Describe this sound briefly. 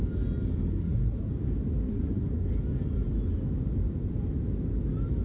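Steady cabin rumble of an Airbus A319 in flight, engine and airflow noise heard from a window seat as the airliner descends on approach.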